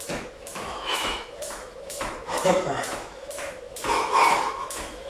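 Skipping rope slapping a tiled floor with each jump, about twice a second, with heavy breathing between.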